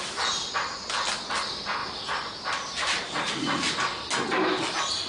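Muzzled pit bull panting rapidly, about three breaths a second, while restrained.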